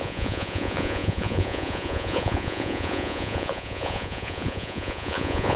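Wooden spoon stirring and scraping pork belly in a thick sauce in an aluminium pot, with a few sharp knocks of the spoon against the pot, over a steady low rumble.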